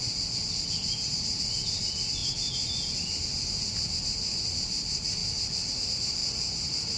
#WLD2016
soundnotes: Sound of human activity more distant - "world slipping away", soundscape more varied, dogs bark in small farm, wind picks up made audible in re-forested area, distant human activity of hammer-like sound in marked Military area - once a fort, now a prison, Motacilla cinerea call, Cistocola juncidis call, reforested old quarries have an effect on the sound